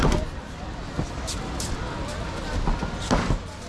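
Two thuds of judoka landing forward breakfalls on foam tatami mats, about three seconds apart.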